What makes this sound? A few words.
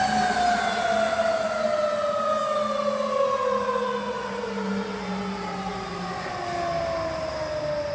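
siren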